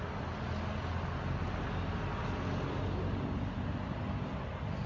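Steady low rumbling outdoor background noise with no distinct events, and a brief, very high thin tone near the end.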